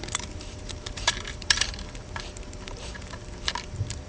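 Thin aluminium plates and paper being handled on a bench while plastic spring clamps are put on them: a few faint, irregular clicks and rustles.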